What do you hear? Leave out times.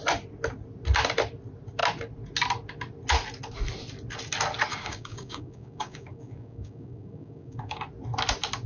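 Plastic Lego pieces being handled and pressed together by hand: scattered sharp clicks as bricks snap into place, with stretches of quieter rattling and clatter of small parts in between.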